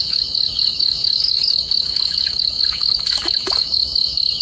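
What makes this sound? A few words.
insects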